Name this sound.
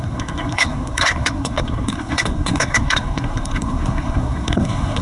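clinks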